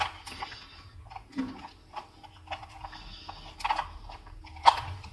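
Light, irregular plastic clicks and taps as spider-wrap security tags and a pair of scissors are handled on a hard tabletop.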